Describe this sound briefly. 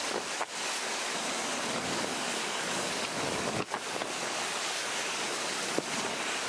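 Hurricane-force wind and wind-driven rain: a loud, steady rushing roar, with wind buffeting the microphone.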